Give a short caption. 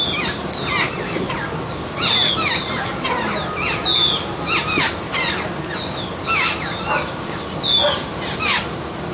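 Small birds chirping faintly: many short, separate calls scattered throughout.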